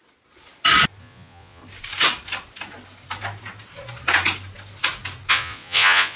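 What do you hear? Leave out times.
A compass cutter scoring a circle into a clear plastic sheet.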